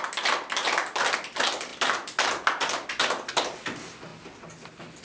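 A group of people clapping, a quick irregular patter of claps that thins out and fades about four seconds in.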